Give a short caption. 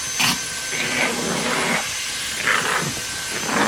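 Two small dogs play-fighting, growling in short irregular rough bursts.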